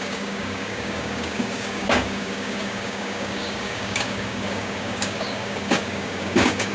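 Plastic clicks and knocks from the top scanner lid of an Epson L565 ink-tank printer being lifted and lowered by hand. The loudest click comes about one and a half seconds in, a few lighter ones follow, and a quick double knock comes near the end, over a steady room hum.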